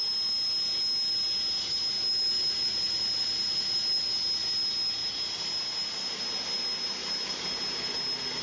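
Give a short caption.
Cummins ISX15 15-litre inline-six diesel running on a test stand, with a steady high-pitched whine over the engine sound.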